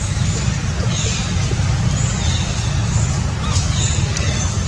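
Outdoor ambience: a steady low rumble with birds giving short, high chirps and whistles above it now and then.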